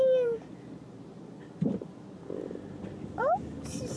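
A toddler's wordless vocal sounds: a held, high 'ooh' note that drops away about half a second in, a short low grunt about two seconds in, and a quick rising squeak near the end.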